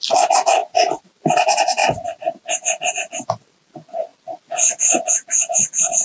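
Stylus strokes scratching on an iPad Pro screen while drawing: quick short strokes in runs, about five a second at their fastest, broken by brief pauses.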